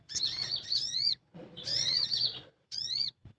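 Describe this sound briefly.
Sunbirds (sogok ontong and kolibri ninja) calling excitedly on a bird-trapping lure recording.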